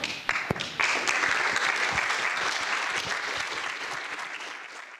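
Audience applauding, the clapping building up in the first second, holding steady, then easing off a little before cutting off suddenly at the end.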